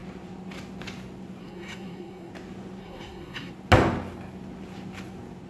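Bread dough being kneaded by hand on a tabletop: soft, repeated pressing and slapping sounds, with one loud thump about four seconds in.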